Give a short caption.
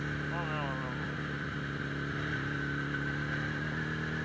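Suzuki Bandit 650N's inline-four engine running at steady cruising revs under way.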